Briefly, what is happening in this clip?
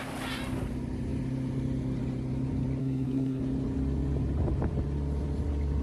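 A broad rushing noise.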